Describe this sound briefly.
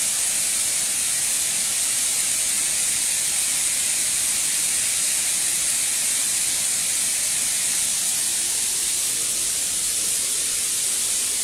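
Steady rush of a waterfall: a constant hiss of falling water, even in level throughout.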